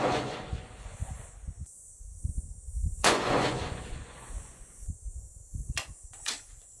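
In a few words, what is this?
rifle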